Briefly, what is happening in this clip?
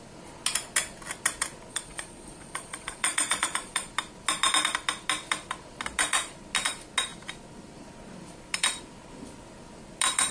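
Glass beaker tapping and clinking against the neck of a glass bottle while a thick oil-and-aloe-gel mixture is tipped in.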